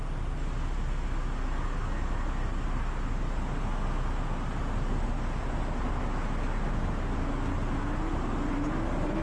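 Car engine idling with a steady low rumble. Over the last few seconds a passing vehicle grows louder, shifting in pitch, then drops away sharply at the end.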